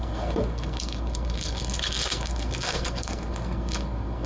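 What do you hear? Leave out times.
Foil trading-card pack wrapper being torn open and crinkled, faint, with a few light clicks of packs and cards being handled.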